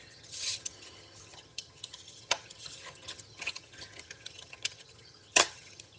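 Plastic packaging of a small 40mm cooling fan crinkling and rustling in short bursts as it is opened and handled, with one sharp tap about five seconds in.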